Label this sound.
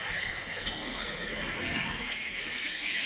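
hot air gun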